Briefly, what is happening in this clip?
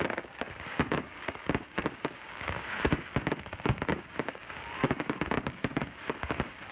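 Aerial fireworks going off in a dense, unbroken barrage.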